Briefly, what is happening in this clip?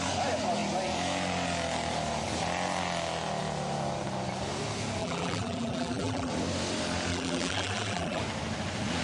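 Racing sidecar outfits' engines at full throttle, the pitch climbing through each gear and dropping at every shift and at braking as the machines go past, over and over.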